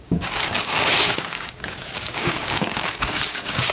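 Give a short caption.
White packing paper crinkling and crumpling as a paper-wrapped bundle is pulled from a cardboard shipping box.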